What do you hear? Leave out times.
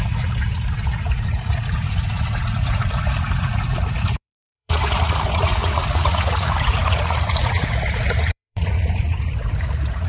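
Irrigation water running and trickling into a flooded rice paddy through a newly opened field inlet, a steady wash of flowing water.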